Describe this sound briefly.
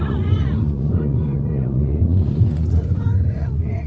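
Low engine and road rumble from inside a moving car, growing steadily louder, with brief muffled voices over it, heard through a phone recording.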